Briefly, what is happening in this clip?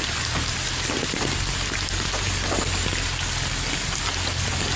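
Steady rainfall.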